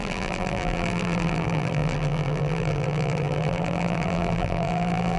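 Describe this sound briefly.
Yamaha R6 motorcycle's inline-four engine running at a fairly steady high rev with gentle rises and falls, over a rushing hiss.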